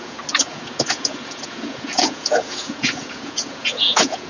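A small blade slitting the packing tape on a cardboard box, with irregular sharp clicks and scrapes of metal against tape and cardboard. One louder click comes about four seconds in.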